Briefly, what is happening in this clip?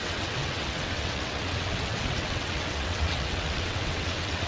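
Heavy rain pouring steadily onto roofs, plants and puddled ground, an even hiss.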